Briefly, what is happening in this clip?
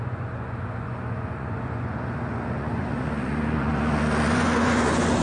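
The motor and propeller of a radio-controlled K 8b glider model spin up with a whine that climbs in steps.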